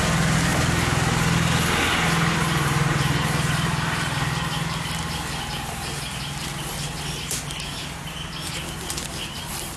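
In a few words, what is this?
vehicle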